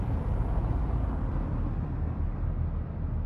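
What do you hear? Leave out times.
Steady wind buffeting the microphone.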